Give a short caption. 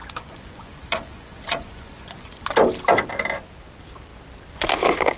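Clicks, knocks and rattles of a largemouth bass being unhooked with pliers and handled in a small boat.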